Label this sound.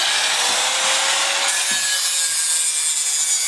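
angle grinder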